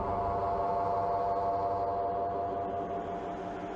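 An eerie sound-design drone under a trailer's end logo: a dense held chord with one ringing tone standing out, slowly fading near the end.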